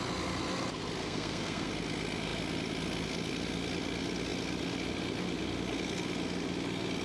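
Bulldozers' diesel engines running steadily under load as they push a huge concrete slab.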